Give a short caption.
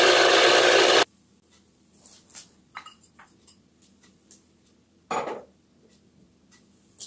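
Kitchen knife chopping onion and other produce on a wooden cutting board, a quick uneven run of chops.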